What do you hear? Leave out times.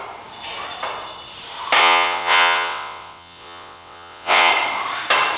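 Cable lat-pulldown machine clanking through reps.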